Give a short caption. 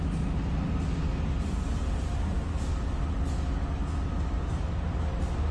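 Diesel-electric locomotive engine idling in an enclosed shop: a loud, steady low rumble with a faint steady hum above it.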